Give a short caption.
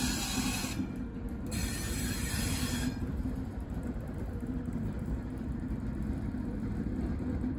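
DR class 232 diesel locomotive hauling tank wagons slowly past, its diesel engine humming steadily under the rumble of the wheels.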